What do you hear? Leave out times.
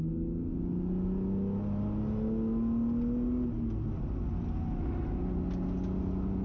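Jaguar XJS race car's engine heard from on board under hard acceleration.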